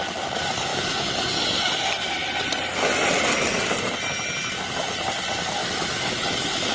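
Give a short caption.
A small motor running with a steady whine.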